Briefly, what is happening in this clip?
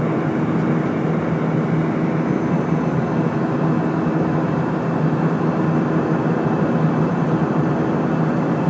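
Steady cabin noise inside an Airbus A320 in descent: the rush of airflow and the drone of its jet engines, with steady low hums.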